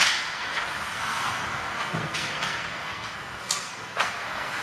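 Ice hockey play on the rink: skate blades scraping the ice under a steady hiss, with sharp clacks of sticks and puck. The loudest is about a quarter second in, with others about halfway through and twice near the end.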